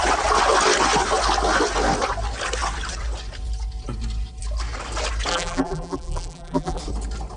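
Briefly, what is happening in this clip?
Horses whinnying over a dense, noisy clatter.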